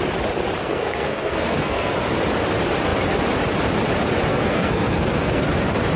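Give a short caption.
Steady wash of ocean surf breaking on a sandy beach, mixed with wind buffeting the microphone.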